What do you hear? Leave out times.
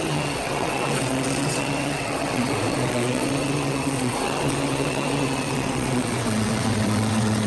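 Miele vacuum cleaner running.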